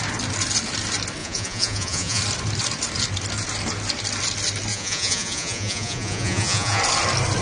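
Dry snack chips pouring from a plastic basket and pattering as they land in a stainless-steel hopper and on an inclined cleated conveyor, over a steady low machine hum.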